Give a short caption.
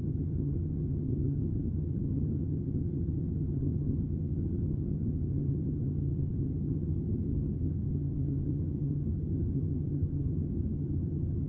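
Steady low rumble of jet airliner cabin noise during the climb after takeoff: the Boeing 737's engines and the rushing airflow, heard from a window seat over the wing, loud and unchanging throughout.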